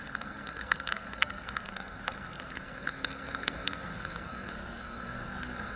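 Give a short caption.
Motorcycle under way.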